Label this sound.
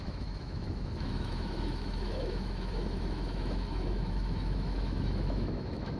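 truck engine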